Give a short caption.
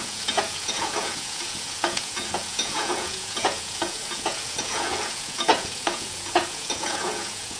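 Sliced onions and crushed garlic sizzling in hot oil in a kadhai, sautéing until light pink. A spatula stirs them, with frequent sharp scrapes and taps against the pan over the steady hiss.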